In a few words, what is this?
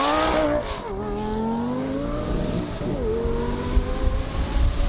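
car engine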